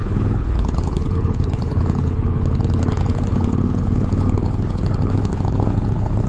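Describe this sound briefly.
Suzuki V-Strom motorcycle engine running steadily under load as the bike climbs a rocky dirt road, heard from the bike itself.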